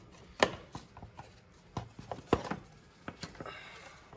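A few scattered knocks and clicks as a loosened box in a car engine bay is handled and lifted out. The loudest come about half a second in and again about two and a half seconds in.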